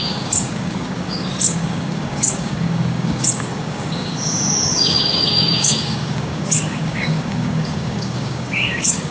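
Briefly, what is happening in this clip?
Bird calls.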